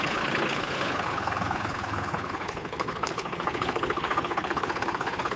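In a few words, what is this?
tractor engine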